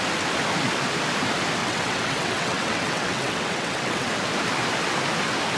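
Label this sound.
rushing water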